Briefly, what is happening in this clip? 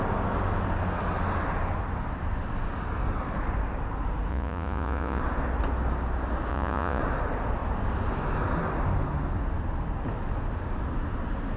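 Wind and road noise from riding a Talaria Sting R MX4 electric dirt bike.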